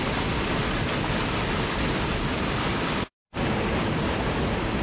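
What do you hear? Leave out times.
Small waterfall cascading over rocks into a pool: a steady, even rush of water.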